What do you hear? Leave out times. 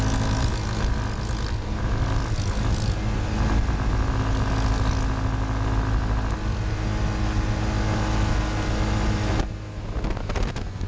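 Yamaha Rhino side-by-side's engine running under way on a gravel road, its pitch rising and falling as the throttle changes, over a steady rumble of road noise.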